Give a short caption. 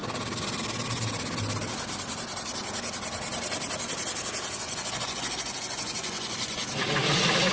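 Abrasive sanding strips rubbed back and forth by hand over a karambit's resin handle scales.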